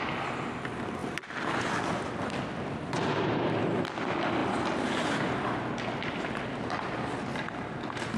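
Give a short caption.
Ice hockey skates scraping and carving across rink ice in repeated swells, with a few sharp knocks.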